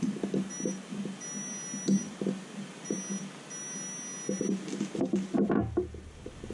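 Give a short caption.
Multimeter continuity beeper sounding in a series of short and longer high beeps as test probes are touched to points on a power-supply circuit board, with small taps and clicks of the probes throughout.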